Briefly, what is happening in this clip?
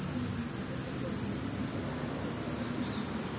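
A steady, high-pitched insect drone in one unbroken note, over a low background rumble.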